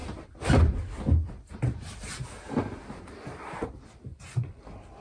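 Foam upholstered cushions being pushed, lifted and dropped into place on a wooden dinette bench: a run of irregular soft thumps and knocks with shuffling between them, the loudest about three-quarters of a second in.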